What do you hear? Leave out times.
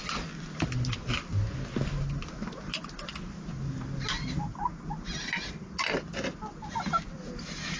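Goats bleating off and on, over sharp clicks and knocks of metal spoons and dishes.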